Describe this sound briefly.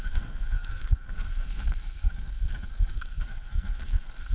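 Continuous loud low rumble of wind buffeting and jolts on an action camera's microphone while riding a cyclocross bike over bumpy grass.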